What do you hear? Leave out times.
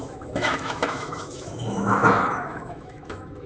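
Pots, pans and utensils being washed by hand in a sink.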